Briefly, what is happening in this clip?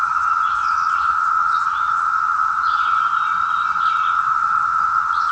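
Chorus of Brood X periodical cicadas (Magicicada) in the trees, singing their mating call: a steady, unbroken hum at one pitch. Short chirps come and go over it.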